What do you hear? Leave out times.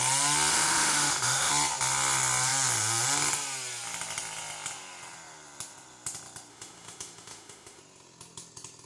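Two-stroke chainsaw idling.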